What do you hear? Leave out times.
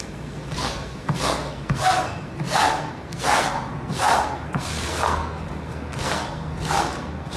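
Floor squeegee swept in repeated strokes over a soaked rug, squeezing the rinse water out of the pile.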